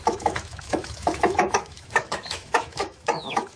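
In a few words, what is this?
chicken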